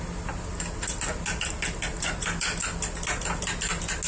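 Refined cooking oil heating in a nonstick frying pan on a gas stove, crackling with small irregular pops, several a second, starting about a second in.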